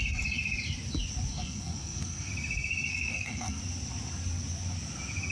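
Insects calling: a fast-pulsed high trill, about a second long, comes three times over a steady high-pitched buzz.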